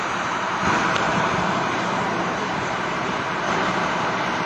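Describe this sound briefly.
Steady outdoor background noise.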